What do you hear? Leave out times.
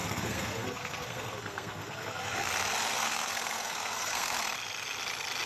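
Corded electric drill running, its bit cutting through a metal cable lug to enlarge the hole.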